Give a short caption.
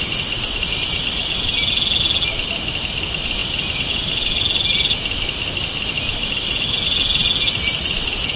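Night-time chorus of crickets and other insects: steady high chirping trills in regular repeating bursts.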